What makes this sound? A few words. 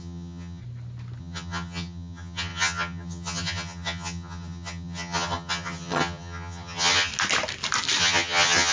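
plastic packaging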